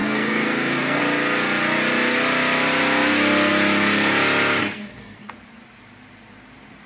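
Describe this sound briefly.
455 cubic-inch Oldsmobile big-block V8 on fuel injection, breathing through headers and mufflers, pulling hard at full throttle against an engine dyno's load during a power sweep, its speed climbing through the low-to-mid rpm range.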